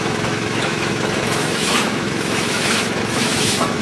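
Automated sheep-dip machine spraying: the nozzles hiss in two surges, about one and a half seconds in and again around three seconds, over the steady hum of the machine's pump motor.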